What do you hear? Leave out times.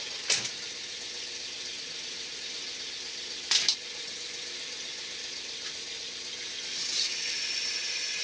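1970 Boss 302 V8 idling steadily, heard from inside the cab.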